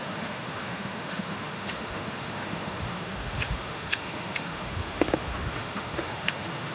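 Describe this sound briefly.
Steady high-pitched insect drone, with scattered small clicks and rustles as fruit and a leaf are handled.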